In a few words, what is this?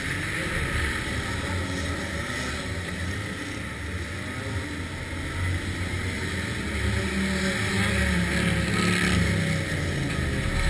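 kart engine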